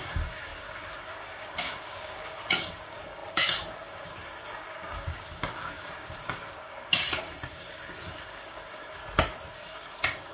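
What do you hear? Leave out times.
A spatula stirring chopped vegetables in a pan, knocking and scraping against it a dozen or so times at irregular intervals, over a steady sizzle of the vegetables warming in olive oil.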